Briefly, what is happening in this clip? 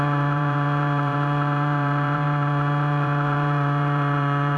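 Turnigy G10 brushless outrunner motor and 10x6 propeller of an FPV model plane, heard from onboard, running at steady throttle: a constant, level-pitched whine.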